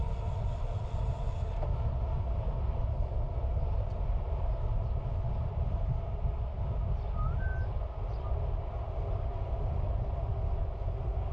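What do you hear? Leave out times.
Steady vehicle running noise: a continuous low rumble with a few faint held tones above it.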